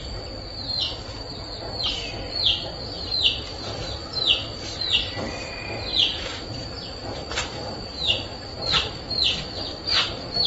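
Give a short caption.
Chicks peeping.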